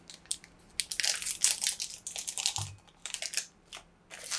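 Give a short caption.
Foil-lined plastic Choco Pie wrappers torn open and crinkled by hand, in two spells of crackling rustle with a short pause between them.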